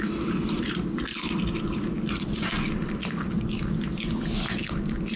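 Small dog crunching and chewing a crispy freeze-dried liver treat: a run of irregular crisp crunches, the loudest about a second in.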